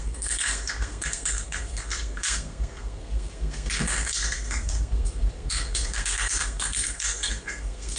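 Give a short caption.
Blue Quaker parrots (monk parakeets) crunching corn flakes in their beaks.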